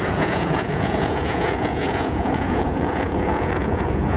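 Panavia Tornado jet's twin engines rumbling steadily as it flies past at a distance, mixed with wind buffeting the microphone.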